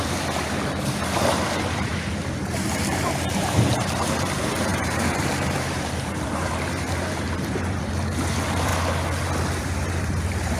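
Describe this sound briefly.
Small waves lapping and washing onto a pebble beach in gentle swells, over a steady low rumble of wind on the microphone.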